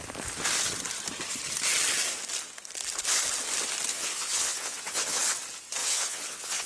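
Dry leaf litter and broad leaves crunching and rustling as someone pushes through jungle undergrowth, swelling in bursts about once a second like steps.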